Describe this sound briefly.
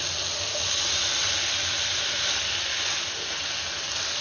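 Minced meat and green capsicum sizzling in a karahi, first muffled under a glass lid.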